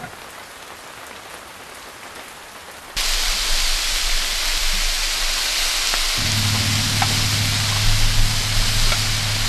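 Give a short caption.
Diced meat sizzling in a frying pan on a portable butane camp stove.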